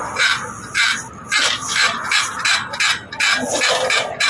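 Electric bicycle hub-motor wheel spinning with a rhythmic scraping rub, about two to three strokes a second. It is the loud noise of a wheel that also wobbles, a fault the shop has not yet traced.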